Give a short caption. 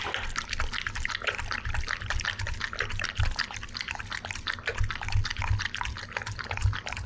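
A corgi-sheltie-beagle mix dog eating wet food from a stainless steel bowl, close to the microphone.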